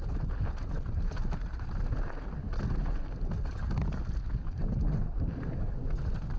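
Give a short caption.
Mountain bike riding fast down rocky, gravelly singletrack: tyres rolling and crunching over stones and the bike rattling with frequent small knocks, under heavy wind rumble on the camera microphone.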